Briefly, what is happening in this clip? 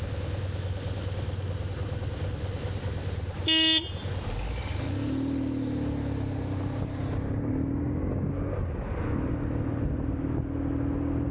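BMW R1150GS Adventure's boxer-twin engine running steadily at road speed, with wind rushing past.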